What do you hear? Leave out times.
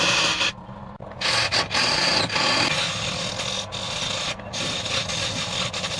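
Hand-held turning chisel cutting a spinning wood blank on a wood lathe: a continuous scraping, rasping cut, shavings tearing off the turning wood.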